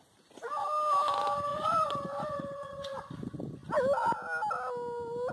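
Dogs baying in long, drawn-out howls: one sustained howl about half a second in, then overlapping howls from two dogs, and another starting near the end, over rustling from the grass and brush.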